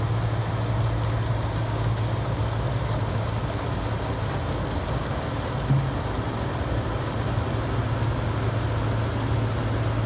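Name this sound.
engine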